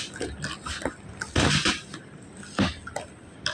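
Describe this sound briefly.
Beaded flower stems and plastic leaves being handled in a plastic pot.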